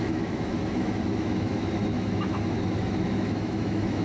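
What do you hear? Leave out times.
Boeing 767-300 jet engines at low taxi power, heard inside the passenger cabin: a steady low hum with a few held tones and a faint high whine.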